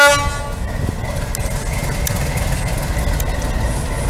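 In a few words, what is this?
locomotive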